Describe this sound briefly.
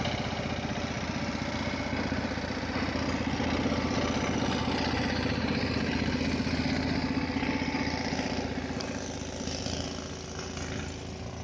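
Massey Ferguson 9000 tractor's diesel engine running steadily, driving a trailed Atlas Copco air compressor through its PTO shaft.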